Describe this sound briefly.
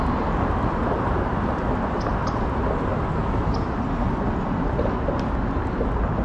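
Steady hum of road traffic.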